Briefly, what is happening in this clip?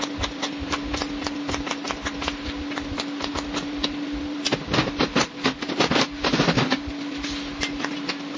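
Stainless steel center stand parts clinking and knocking on a steel workbench as they are handled and positioned.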